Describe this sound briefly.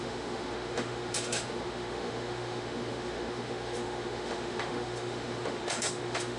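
Steady mechanical hum with a few short clicks and rustles as an electric clothes iron is pushed and set down on cloth on an ironing board.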